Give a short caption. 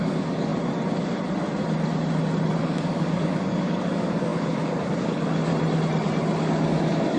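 Belt conveyor on a rail-mounted travelling carriage running.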